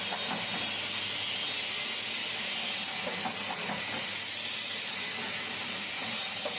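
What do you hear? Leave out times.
Dona-pattal paper plate making machine running: a loud, steady hiss with faint, irregular knocks from its press heads.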